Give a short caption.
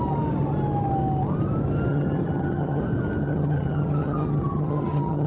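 Police siren wailing.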